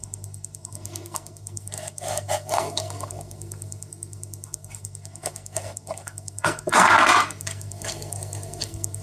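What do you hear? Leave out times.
Round plastic dough cutter pressed and turned through rolled-out dough on a countertop: faint scrapes and small clicks.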